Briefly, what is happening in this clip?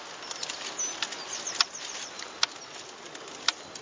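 Class 379 electric train rolling slowly over points and rail joints.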